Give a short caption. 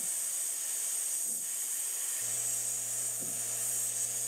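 Steady hiss of a sandblast gun in a blast cabinet, blowing abrasive against a rusty pressed-steel toy truck bracket and stripping it to bare metal.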